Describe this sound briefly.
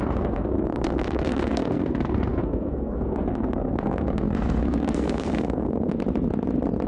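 A Falcon 9 first stage's nine Merlin engines heard from miles away: a loud, steady deep rumble broken by crackles now and then.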